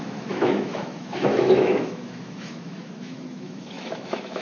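Fried veg manchurian balls being scooped out of hot oil in a large kadhai with a metal slotted ladle and tipped into a plastic tub. There are two bursts of scraping and clattering, about half a second and one and a half seconds in, the second the loudest, over the steady sizzle of the oil.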